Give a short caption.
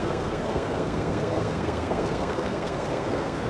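Small shallow brook running steadily over its bed, with continuous babbling and splashing of water.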